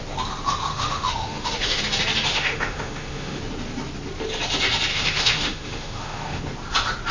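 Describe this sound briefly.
A manual toothbrush scrubbing teeth, faint, with brief louder spells of brushing.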